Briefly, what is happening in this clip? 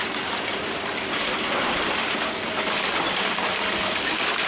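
Hydraulic excavator with a demolition crusher tearing down a brick house: bricks and debris crashing and clattering down, with the machine's engine humming steadily underneath.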